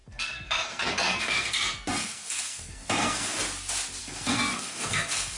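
White metal coat rack parts, tubes and hook bars, clinking and clattering against each other as they are lifted out of a cardboard box and laid down on a wood-effect floor, in a quick run of knocks.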